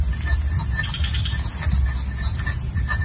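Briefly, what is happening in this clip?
Steady high-pitched drone of an insect chorus, crickets or similar, over a low rumble, with faint scattered ticks.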